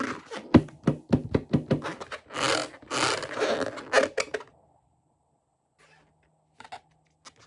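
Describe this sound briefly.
Hands squeezing and rubbing a filled latex balloon: rubbery scraping and crackling in quick irregular bursts, in two spells with a short silence between.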